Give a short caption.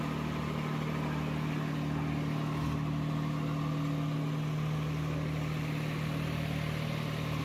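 Diesel tractor engines running at steady high revs under load during a tug-of-war, a constant hum that holds for most of the time.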